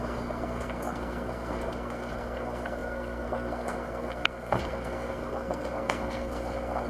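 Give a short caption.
Aquarium filter water pouring and trickling steadily into the tank, over a steady low pump hum.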